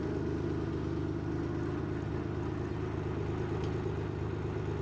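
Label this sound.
sports car engine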